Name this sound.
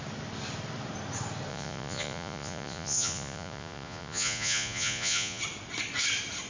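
animal calls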